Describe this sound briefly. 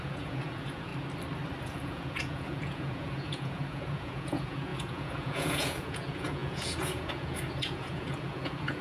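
Close-up chewing and soft wet mouth noises of someone eating rice, salted fish and greens by hand.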